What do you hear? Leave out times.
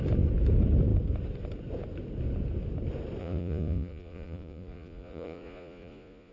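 Wind buffeting the microphone of a first-person action camera as the skier runs downhill, mixed with skis sliding over packed snow.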